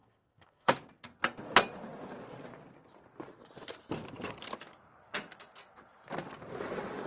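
Sharp clunks and rattles of a loaded tool bag being set into a van's pull-out aluminium drawer, then a longer sliding rush near the end as the drawer is pushed shut.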